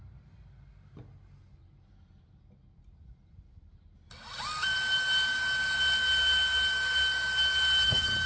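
A cordless DeWalt drill spins up about three and a half seconds in and runs at a steady high speed, drilling a hole through aluminum. It gives a loud, steady high-pitched whine after a short rise in pitch.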